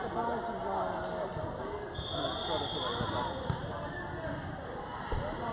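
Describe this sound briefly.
Many voices chattering and calling in a large gym hall during a youth volleyball match.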